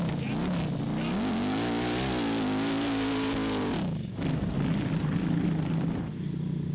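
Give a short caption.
900cc Ducati V-twin engine of a go-kart revving hard under full throttle, its pitch rising and falling as the kart slides through dirt.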